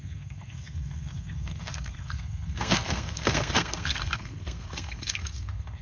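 Hands splashing and groping in a shallow hole of muddy water while catching fish, with a few short splashes about three seconds in and again near the end, over a steady low rumble.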